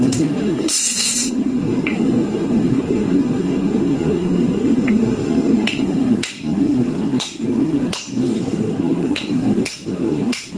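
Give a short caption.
Hand hammer striking a hot punch driven through a glowing iron bar on an anvil, hot-punching a hole.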